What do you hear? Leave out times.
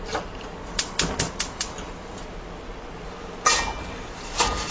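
Scattered clinks and knocks of a stainless steel saucepan and a metal spoon.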